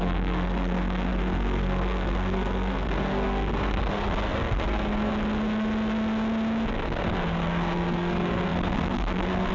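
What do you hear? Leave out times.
Opel Kadett race car's engine at racing revs, loud, heard from inside the car.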